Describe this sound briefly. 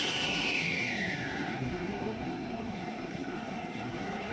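JR 383-series electric express train moving along the platform.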